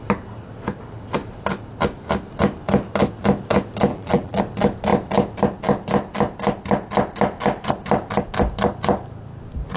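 Chef's knife slicing through a halved onion onto a wooden chopping board: a steady run of knife taps, a couple of slow ones at first, then about four a second, stopping shortly before the end. These are the parallel lengthwise cuts, root left intact, that start a brunoise fine dice.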